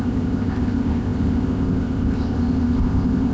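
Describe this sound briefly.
Steady mechanical hum: one constant low-pitched drone over a low rumble.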